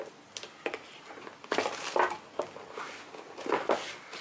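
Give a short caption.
Plastic shrink-wrap being peeled, torn and crinkled off a smartphone's cardboard box, in irregular crackles and clicks, with rustles as the box is handled and opened.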